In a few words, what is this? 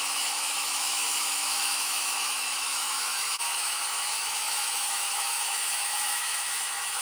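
power saw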